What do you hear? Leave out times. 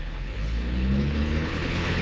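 Turbocharged car engine running with its air intake removed, the turbo plainly audible.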